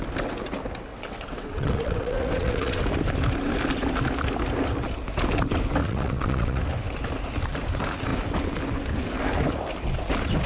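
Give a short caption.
Mountain bike ride heard from a bike-mounted action camera: tyres rolling over dirt and rock with frequent knocks and rattles from the bike, under wind rushing on the microphone.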